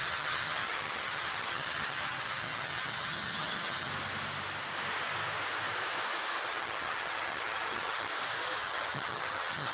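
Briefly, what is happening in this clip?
Heavy rain pouring steadily onto a road and roofing.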